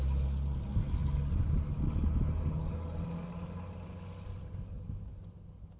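M5A1 halftrack's six-cylinder petrol engine running at low speed as the vehicle pulls away, with a few knocks and rattles about one to two seconds in. The sound fades steadily over the second half.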